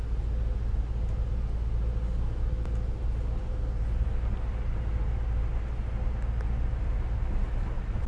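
Steady low drone of an MCV-bodied double-decker bus on the move, its engine and road noise heard from inside the upper deck, with a faint constant whine running through it.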